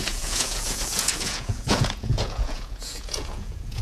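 Footsteps crunching and scuffing through snow with rustling handling noise, a run of irregular crunches and a few low thuds.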